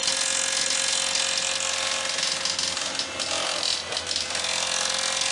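Miyako food processor's electric motor running steadily at maximum speed, with a high whine, as vegetables are pushed down the feed tube onto its spinning slicing blade.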